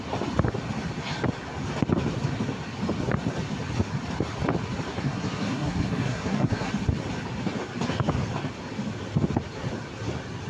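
Passenger train running at speed, heard from inside the carriage: a steady low rumble of the wheels on the track, with frequent sharp, irregular clacks.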